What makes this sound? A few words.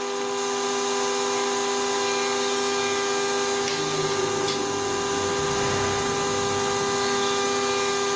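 power tool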